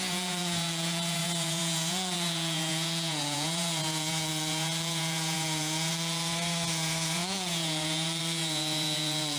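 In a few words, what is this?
chainsaw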